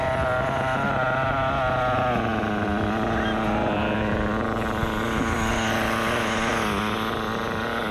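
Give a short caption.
Nitro (glow-fuel) RC car engine idling steadily. It runs at one even pitch.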